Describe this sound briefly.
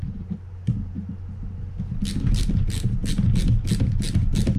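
Ratcheting screwdriver clicking in a rapid, even run as it drives the screws of a Penn 320GTi fishing reel's side plate, over a low rumble of the reel being handled.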